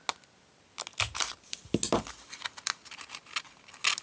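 A 1.5-inch EK circle paper punch squeezed shut on a sheet of card, giving a few sharp plastic clicks and snaps, the loudest about a second in and again about two seconds in, with light paper handling between.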